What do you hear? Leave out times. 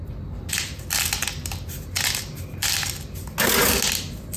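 A metal utensil clinking and scraping against a ceramic bowl while mashing avocado.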